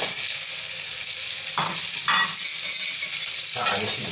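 Cauliflower florets dropped into hot oil in a metal karai, setting off a loud sizzle the instant they go in. A metal spatula scrapes the pan a few times as they are stirred.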